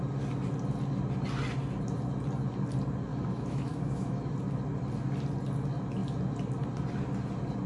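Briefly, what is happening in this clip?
A steady low hum underlies faint wet squishing as sauce-coated spaghetti is lifted and forked onto a plate, with a couple of light clicks of the fork against the plate.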